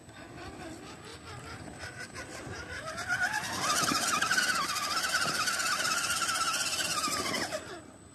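Redcat Everest 10 RC rock crawler's electric motor and drivetrain whining under throttle as it climbs broken concrete. The whine rises in pitch about three seconds in, holds steady and loud, then cuts off near the end.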